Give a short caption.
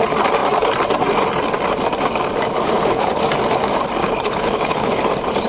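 Plastic toy car pushed by hand along a rough concrete wall top, its plastic wheels and body giving a steady, fast rattle as they roll.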